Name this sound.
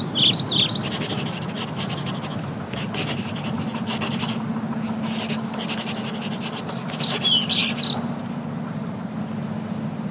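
bird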